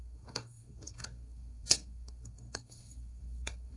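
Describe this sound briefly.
Light clicks and taps of plastic modelling-dough tools and a plastic tray being handled, with soft squishing of Play-Doh pressed and cut under a plastic tool.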